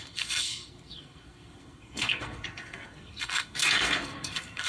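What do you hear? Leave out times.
A series of sharp knocks and clanks from the smoker's parts being opened, slid and swung.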